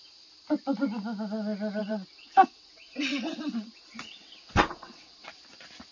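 Insects chirring steadily in a high band. About half a second in comes an animal's wavering, trembling call lasting about a second and a half, then a shorter call, with a few sharp clicks and knocks between them.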